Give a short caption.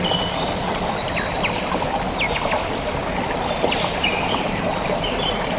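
River water flowing steadily, with small birds chirping repeatedly over it in short high calls.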